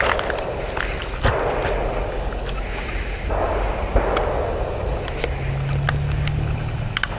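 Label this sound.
footsteps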